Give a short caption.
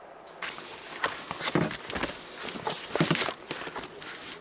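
Rustling and handling noise as a mat and board are moved about in a car's cargo area, with a couple of dull thumps.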